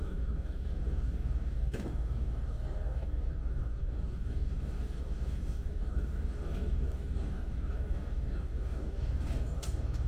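A loud, steady low rumble, with one sharp knock about two seconds in.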